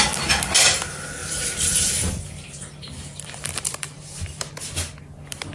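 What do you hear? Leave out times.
Plastic-wrapped food packages being handled: irregular crinkling and light knocks.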